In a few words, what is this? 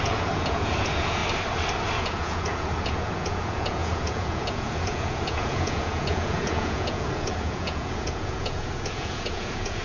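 ticking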